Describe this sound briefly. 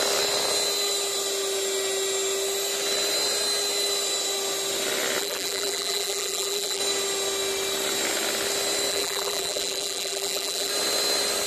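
Electric hand mixer running steadily at one speed, its beaters whipping thick body butter in a stainless steel bowl, with a steady hum and a high whine.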